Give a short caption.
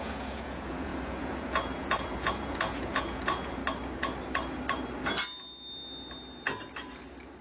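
Stick welding with a 7018 rod at about 130 amps.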